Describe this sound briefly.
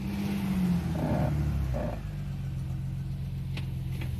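Off-road vehicle engines revving hard through mud, the pitch rising and falling again and again.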